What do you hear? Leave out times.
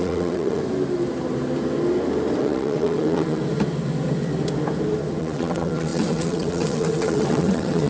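Off-road 4x4's engine running at low speed, its pitch rising and falling slowly with the throttle, with scattered light rattles and knocks from the vehicle working over rough ground.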